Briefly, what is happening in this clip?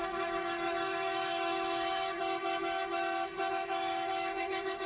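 Air horns of several coaches sounding together in a long, almost unbroken chorus of steady tones, with the mix of tones shifting a few times. The horns are sounded in protest by a convoy of coaches.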